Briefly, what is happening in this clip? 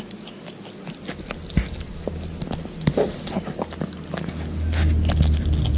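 A dog chewing and crunching on a chicken foot, with many short sharp cracks as its teeth work the bones.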